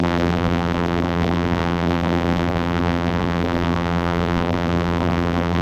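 Steady rush of a waterfall: an even, unbroken noise of falling water with no separate events.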